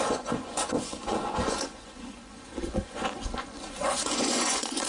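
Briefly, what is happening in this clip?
Laptop and its cardboard-and-plastic packaging being handled during unboxing: scattered light rustles and taps.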